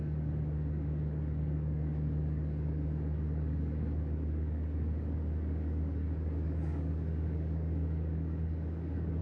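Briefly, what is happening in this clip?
Steady low drone of a car's engine and tyres on asphalt, heard from inside the cabin while driving at a constant speed.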